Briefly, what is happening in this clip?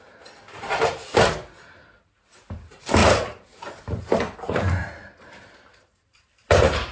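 Irregular heavy metal clunks and thuds as an arc welder's steel casing and transformer are wrenched apart and handled, with several separate knocks spread out between short quiet spells.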